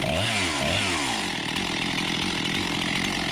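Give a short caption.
Husqvarna 257 two-stroke chainsaw idling while its freshly rebuilt carburetor's low-speed screw is adjusted.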